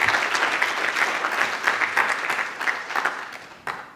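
Audience applauding: many hands clapping at once, thinning out and dying away near the end with one last clap.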